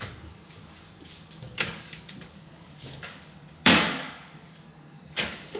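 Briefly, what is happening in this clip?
Wardrobe doors being opened and handled: a series of knocks and clunks.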